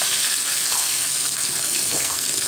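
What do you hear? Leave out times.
Chicken pieces deep-frying in a pan of hot oil.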